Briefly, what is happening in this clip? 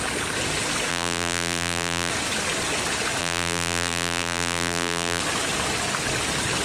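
Water pouring from stone dragon-head spouts in steady arcs and splashing into a lily pond: a continuous, even splashing.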